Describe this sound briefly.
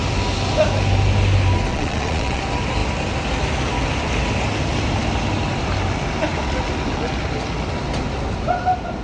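Snowy city street at night: a steady, loud wash of traffic noise with vehicles passing on the slushy road.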